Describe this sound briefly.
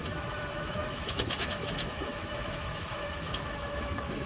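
Small open-sided electric car driving along a road: a steady low rumble with a faint constant whine, and a few short clusters of rattling clicks.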